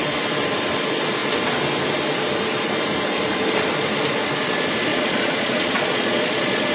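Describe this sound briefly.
DoAll G10 surface grinder running under power: a steady, even whirring hiss from its motors and hydraulics, with no change in pace.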